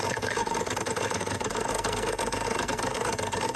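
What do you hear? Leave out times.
Decent espresso machine pulling a turbo shot: its pump gives a steady, even hum that begins suddenly.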